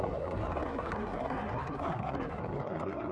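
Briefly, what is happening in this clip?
Antares rocket's first stage, two AJ26 kerosene-oxygen engines, heard from a distance during ascent: a loud, steady roar with crackling.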